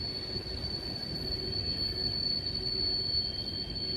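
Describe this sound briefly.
Freight train of coal hopper cars rolling past with a continuous rumble of steel wheels on rail.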